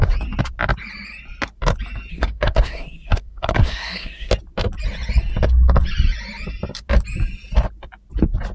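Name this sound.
electric screwdriver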